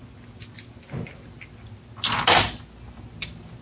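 Small metallic clicks and ticks of a Phillips screwdriver working the top-cap screws out of a scooter's CVK carburetor, with one brief louder rustling noise about two and a half seconds in.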